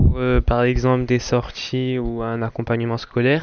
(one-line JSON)
{"title": "Rue dOran, Roubaix, France - Centre social ECHO", "date": "2019-05-07 11:39:00", "description": "Interview de Sofiane, un lycéen en stage", "latitude": "50.70", "longitude": "3.19", "altitude": "35", "timezone": "Europe/Paris"}